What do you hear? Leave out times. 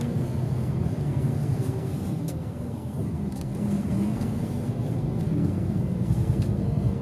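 Ride-along sound from inside a highway coach on the move: a steady low engine and road rumble, with the engine's pitch rising and falling as the bus speeds up and slows. Small interior rattles and clicks come now and then.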